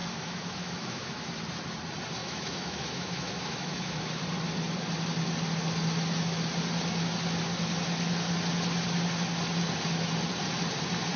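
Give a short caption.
A vehicle's engine running steadily at low speed, heard from inside the cab, with water washing against the vehicle as it wades through a flooded road.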